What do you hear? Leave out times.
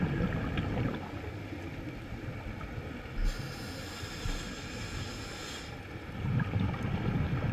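A scuba diver breathing through a regulator: a short hissing inhale.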